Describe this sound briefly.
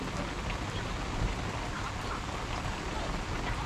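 Heavy rain pouring onto a wet street, a steady even hiss.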